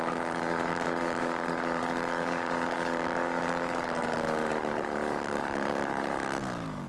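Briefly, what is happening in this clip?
Wallis autogyro's engine and pusher propeller running.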